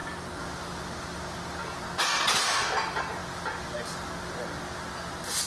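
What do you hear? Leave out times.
Steady hum of a floor fan.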